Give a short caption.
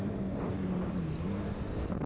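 2019 Yamaha GP1800R jet ski's four-stroke engine, fitted with a Riva Racing Stage 1 kit, running under way with wind and water rush.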